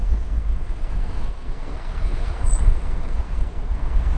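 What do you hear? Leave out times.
Cars passing on the street.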